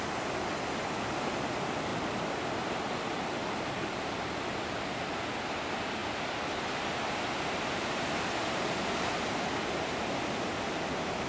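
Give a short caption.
Steady, continuous wash of surf breaking along the shoreline.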